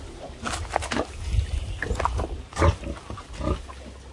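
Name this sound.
pig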